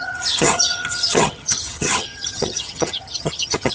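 Kitchen knife chopping garlic cloves on a wooden cutting board: separate knocks of the blade on the board every half second or so, quickening into a fast run of chops near the end.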